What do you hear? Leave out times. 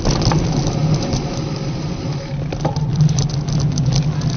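Bicycle being ridden: a steady rolling hum with many irregular rattling clicks from the bike and its gear.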